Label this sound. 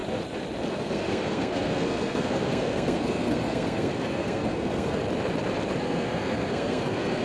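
wind noise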